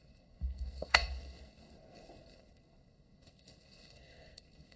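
A sheet of plastic bubble wrap handled and picked up off a tabletop: a dull bump and one sharp click about a second in, then faint plastic rustling.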